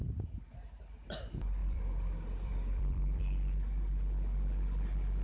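A self-loader truck's diesel engine running steadily and loudly, powering the truck-mounted crane's hydraulics as it lifts a silo. A sharp knock sounds about a second in, just as the steady rumble begins.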